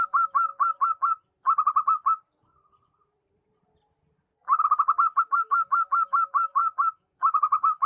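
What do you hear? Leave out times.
Zebra dove (perkutut) cooing.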